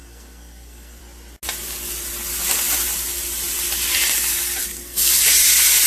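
Beef roast searing in olive oil in a cast-iron skillet, sizzling. A low hum comes first, the sizzle starts about one and a half seconds in, and it grows louder about five seconds in.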